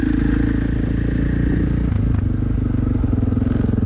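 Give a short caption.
Motocross bike engine heard close up from a helmet-mounted camera while riding a dirt track.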